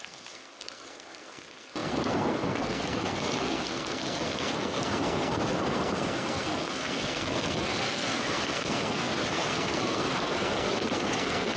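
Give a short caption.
Mountain bike rolling fast on a gravel dirt road, with wind rushing over the microphone and rumble from the tyres on the gravel.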